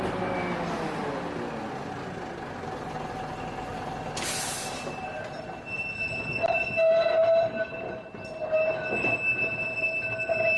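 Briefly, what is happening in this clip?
Heritage tram running on the rails.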